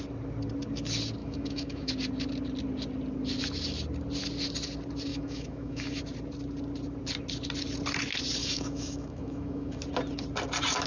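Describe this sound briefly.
Paper being handled, slid and rubbed flat on a cutting mat: scattered rustles and scrapes with a few sharp taps, over a steady low hum. The video is played at double speed, so the handling sounds come quick and clipped.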